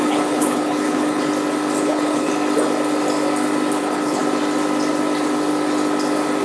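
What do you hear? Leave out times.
Aquarium filter and pump running: a steady trickle of water over a constant hum, with a few faint ticks.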